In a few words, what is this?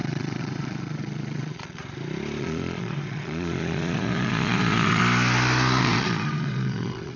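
dirt bike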